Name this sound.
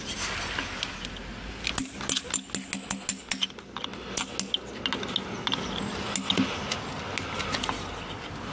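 hoof rasp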